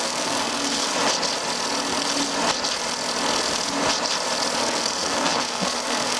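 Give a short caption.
Electric log-rounding lathe running, its cutter head shaving a spinning log into a round pole: a steady mechanical clatter with frequent short knocks as the blades bite the wood.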